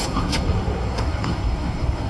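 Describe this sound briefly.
Tennis ball hit and bouncing on a hard court during a rally: a few sharp pops.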